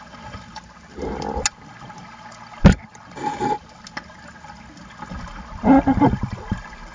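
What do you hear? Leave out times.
Sea water sloshing and bubbling around a camera held at the surface, heard from under the water.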